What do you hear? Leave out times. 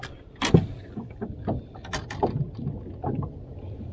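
Handling noise on a fishing boat: irregular knocks and taps of different loudness over a low rumble, while a small smallmouth bass is handled before release.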